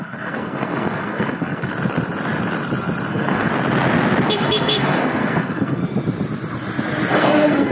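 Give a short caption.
A two-wheeler riding along a road, its engine running under steady wind rush on the microphone.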